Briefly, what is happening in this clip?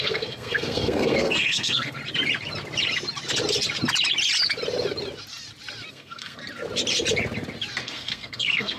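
A group of budgerigars chattering and chirping in busy bursts.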